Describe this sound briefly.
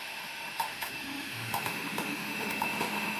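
Induction cooktop running under a small steel pot: a faint steady fan hiss with a thin high whine and a low hum. A few light taps come from a plastic spoon knocking the pot as beetroot pieces are stirred in water.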